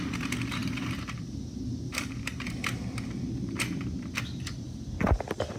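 Toy subway train set's small electric motor whirring along the track, then stopping about one and a half seconds in. Scattered light clicks follow, with one louder knock about five seconds in.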